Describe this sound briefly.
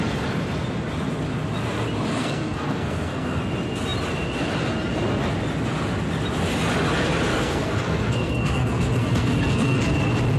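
Double-stack intermodal freight train's well cars rolling past at trackside, the wheels rumbling and clattering on the rails.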